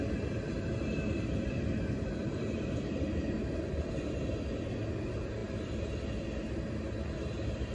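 A train rolling past, its railroad cars making a steady, even rumble on the rails.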